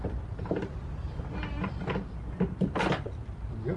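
Plastic knocks and rattles as a screwed-in plastic battery holder is unscrewed and worked loose from the battery well of a plastic Power Wheels ride-on toy. Scattered short clicks come throughout, with the loudest knock about three seconds in.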